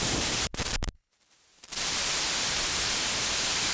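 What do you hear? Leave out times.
Loud hiss of static from an analog FPV radio link, cutting out abruptly several times.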